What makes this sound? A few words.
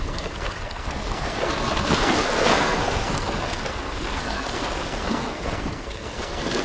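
waves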